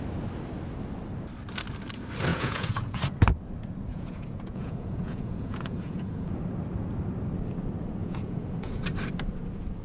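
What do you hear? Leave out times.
Clatter and knocks of a plastic folding table with a metal frame and camping gear being handled.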